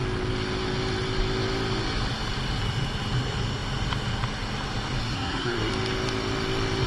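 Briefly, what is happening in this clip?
AJS Tempest Scrambler's single-cylinder four-stroke engine running under way on a road ride, with its ignition timing set half advanced.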